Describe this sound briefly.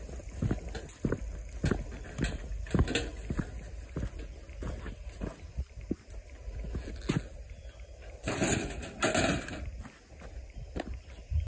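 Steady footsteps on dirt as a wire live trap holding a raccoon is carried.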